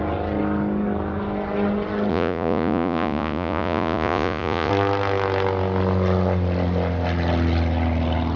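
Christen Eagle aerobatic biplane's piston engine and propeller droning steadily, with its pitch sliding down in the second half.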